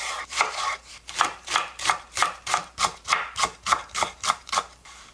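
Kitchen knife chopping a green onion on a wooden cutting board: a steady run of short knife strikes on the wood, about three a second, stopping shortly before the end.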